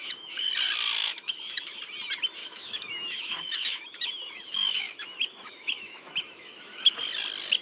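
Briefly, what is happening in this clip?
Common tern colony calling: many overlapping harsh calls and short sharp notes from adults and chicks.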